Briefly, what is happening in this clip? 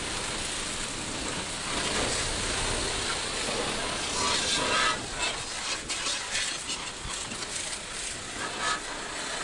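High-pressure water jet hissing from a hose nozzle and splashing against a scooter's body panels and front wheel.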